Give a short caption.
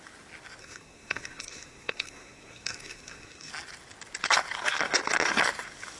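Honeybees buzzing around their comb, mixed with rustling of leaves and branches and scattered clicks and knocks from handling in the tree.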